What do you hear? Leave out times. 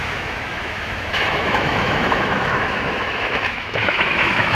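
Sea surf breaking on a sandy beach and washing up the shore in surges.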